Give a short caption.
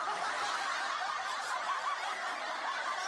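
Continuous snickering, chuckling laughter.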